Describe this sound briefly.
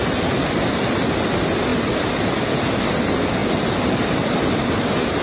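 Hot-air balloon's propane burner firing in one long blast.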